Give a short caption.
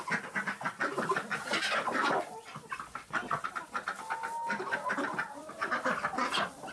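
A flock of hens clucking continuously, many short overlapping calls. There are a couple of sharp clicks.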